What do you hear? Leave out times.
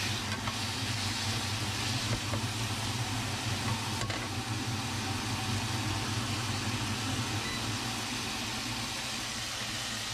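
Diced marinated chicken sizzling as it fries in oil in a non-stick frying pan, with a spatula now and then stirring and scraping the pieces against the pan. A steady low hum sits underneath.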